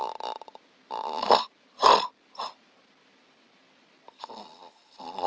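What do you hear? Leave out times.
A sleeping person's heavy snoring, the kind graded as the truly dangerous stage.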